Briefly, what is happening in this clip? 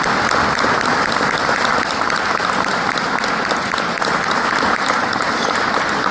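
Audience applauding, with many hands clapping densely.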